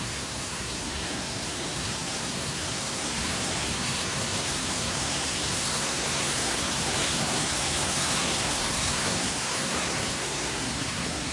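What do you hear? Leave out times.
Waterfall falling into a churning plunge pool: a loud, steady rush of water.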